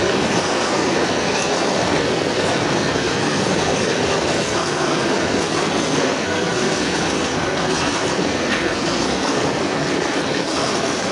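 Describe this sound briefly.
Freight cars of a Union Pacific manifest train rolling past close by: a loud, steady rumble and rattle of steel wheels on rail, with repeated clicks over the rail joints.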